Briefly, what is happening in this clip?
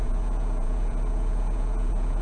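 A semi truck's diesel engine idling steadily, heard from inside the cab.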